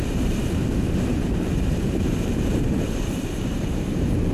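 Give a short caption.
Steady low rumble of wind buffeting a handheld action camera's microphone in paragliding flight.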